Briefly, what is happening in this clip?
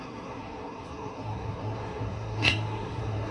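Spanner clinking against the nut and stainless steel ball ornament on a steel plate.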